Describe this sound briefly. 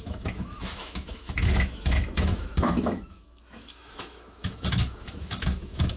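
Pliers clicking and rattling against the exposed metal spindle and latch mechanism of a round interior door knob, as someone tries to work a latch that is stuck locked. The clicks come in quick irregular runs.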